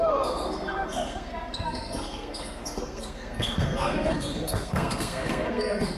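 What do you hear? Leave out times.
Futsal ball being kicked and bouncing on an indoor court, several short knocks at irregular intervals, with players shouting to each other, echoing in a large hall.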